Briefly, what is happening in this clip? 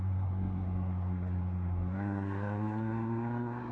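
Exhaust note of a BMW F30 320i's 2.0-litre turbocharged four-cylinder through an aftermarket Aura end muffler, heard at the tailpipe while driving.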